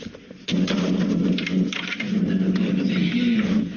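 Loud rustling and rubbing on a phone's microphone as it is handled and carried, with scattered knocks. It starts suddenly about a second in.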